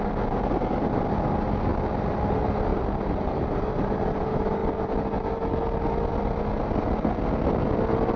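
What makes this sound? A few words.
motorcycle engine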